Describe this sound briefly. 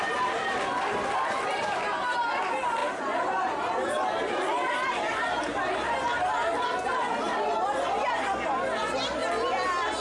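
Chatter of many spectators talking at once, overlapping voices at a steady level with no single voice standing out.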